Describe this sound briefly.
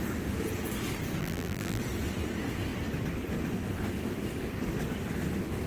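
Freight cars of a trash train rolling past close by: a steady rumble of steel wheels on rail, with a clickety-clack as the wheels cross the rail joints.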